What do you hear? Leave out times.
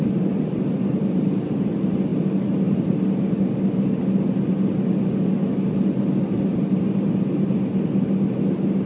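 Steady cabin drone of an Airbus A319-114 airliner on approach, heard from a window seat over the wing: the CFM56 engines and the airflow make an even rushing noise with a constant low hum that does not change.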